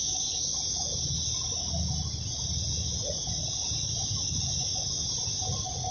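Compressed-air spray gun hissing steadily as it sprays paint onto a car bumper, over a low rumble.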